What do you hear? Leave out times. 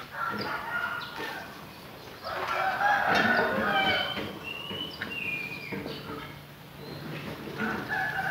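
Roosters crowing and chickens clucking, several calls spread through.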